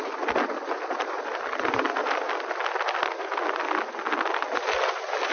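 Road and wind noise of a car driving, a steady rushing sound with no clear engine note.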